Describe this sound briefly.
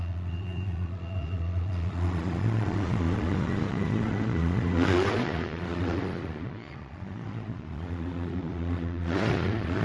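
Bigfoot monster truck's engine running and revving.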